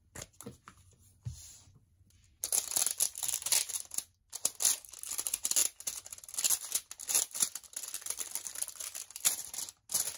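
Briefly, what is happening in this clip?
Clear plastic shrink wrap crinkling and tearing as it is peeled off a CD album.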